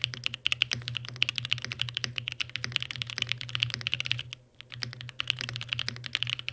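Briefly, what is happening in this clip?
Fast typing on a Mode Envoy custom mechanical keyboard with factory-lubed Matcha Latte switches and Mode Tomorrow keycaps, plate and PCB foam but no case foam, resting straight on a bare table.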